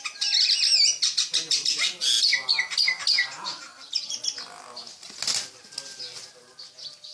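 A small bird calling in rapid, shrill chirps and squawks that die away over the last few seconds, with one sharp knock about five and a half seconds in.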